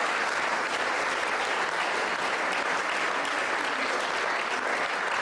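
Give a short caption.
Audience applauding.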